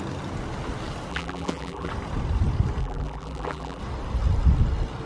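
Uneven low rumble of wind buffeting the microphone, swelling about four and a half seconds in, with a few faint clicks.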